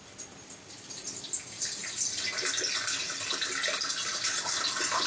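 Vodka poured from a bottle into a glass measuring jug: a steady trickling, splashing stream of liquid that starts about a second in.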